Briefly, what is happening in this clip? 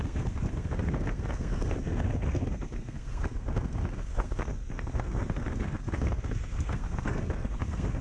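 Heavy wind buffeting the microphone aboard a speedboat running at speed, with the rush of the wake and the boat's motor under it. The noise is loud and steady, fluttering constantly.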